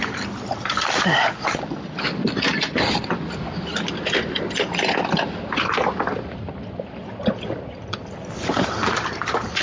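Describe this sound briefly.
Irregular clicks, knocks and scrapes of fishing gear and a landing net handled among barnacle-covered jetty rocks while a hooked fish is wedged in a rock crack.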